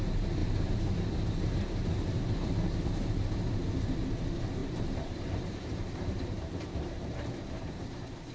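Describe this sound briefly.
Albach Diamant 2000 wood chipper running under load, chipping softwood logs: a dense, continuous mechanical rumble heard from the operator's cab.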